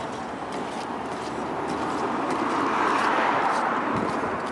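A car driving past, its noise swelling to a peak about three seconds in and then fading.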